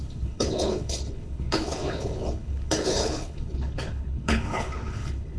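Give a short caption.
A metal ladle scraping and knocking against a wok, in many separate scrapes and clinks, as cooked taro greens are scooped out into a steel bowl.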